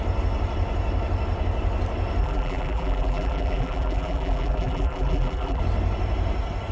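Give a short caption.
Class 66 diesel-electric freight locomotive, its EMD two-stroke V12 engine running with a steady low drone as it hauls a freight train slowly through the station.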